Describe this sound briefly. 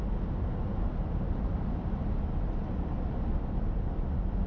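Steady road noise inside a car's cabin at highway speed: an even rumble of tyres and wind, heaviest in the low end, with no changes.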